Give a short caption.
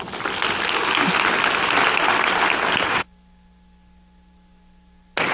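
Audience applauding.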